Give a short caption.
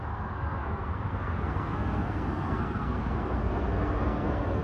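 Steady outdoor noise of motor traffic.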